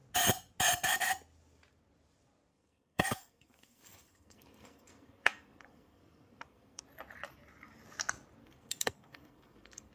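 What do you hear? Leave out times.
Metal hand tools clinking and clicking against a motorcycle engine's spark plug well as a spark plug socket and extension are fitted and turned.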